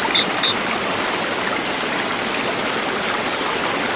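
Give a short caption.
Steady rush of flowing water, with short high bird chirps coming in a few scattered clusters.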